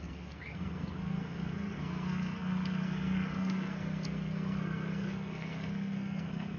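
A steady low mechanical hum that swells about half a second in, with scattered faint clicks and a short rising chirp near the start.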